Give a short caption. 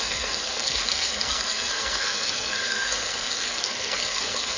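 Red mullet frying in hot olive oil in a pot: a steady sizzle.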